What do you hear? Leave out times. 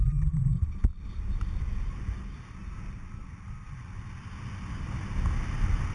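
Gerstlauer steel roller coaster train dropping off the lift and running through inversions: wind buffeting the microphone over the low rumble of the wheels on the track.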